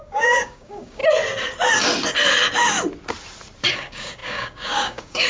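A young girl crying hard: short wailing sobs broken by gasping breaths.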